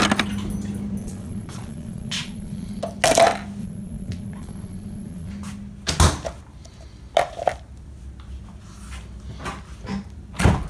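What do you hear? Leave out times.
Kitchen cabinet and refrigerator doors being opened and closed, with sharp knocks and clicks.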